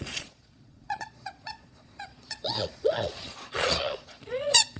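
Pet dog whining: first a quick run of short squeaky whimpers, then several longer whines that rise and fall in pitch, with a short breathy huff about four seconds in.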